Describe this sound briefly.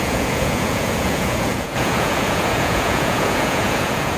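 Mountain stream rushing over granite boulders and small cascades.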